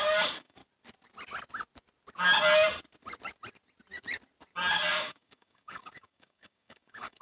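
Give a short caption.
Young domestic geese, about a month and a half old, honking while they graze.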